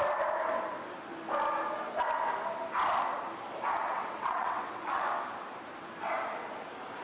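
Dogs barking during rough play, a string of about nine loud barks roughly a second apart, echoing in a bare hard-floored room.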